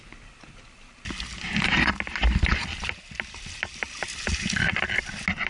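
A cast net full of pilchards being shaken out into a boat's livewell, starting a little under one and a half seconds in: a dense clatter of sharp knocks and splashing as the net and the flapping baitfish hit the fibreglass and the water.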